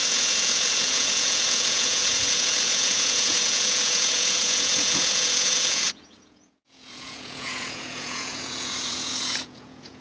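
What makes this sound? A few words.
toy motor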